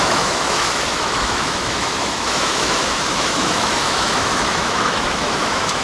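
Sea waves breaking and washing against a rocky shore: a steady rush of surf.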